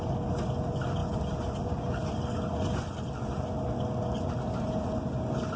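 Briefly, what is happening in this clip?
Inside a NABI 45C-LFW transit bus under way.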